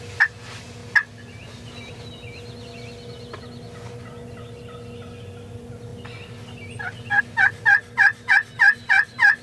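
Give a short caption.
Turkey yelping: a few single yelps, a run of about eight evenly spaced yelps, a few more single notes.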